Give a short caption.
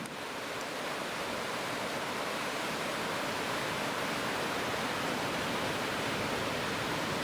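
Ocean surf breaking and washing ashore, with wind buffeting the microphone.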